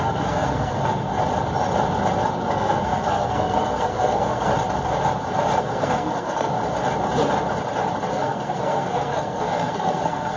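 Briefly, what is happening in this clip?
Steady, unbroken mechanical running noise, like a motor or fan, holding an even level throughout.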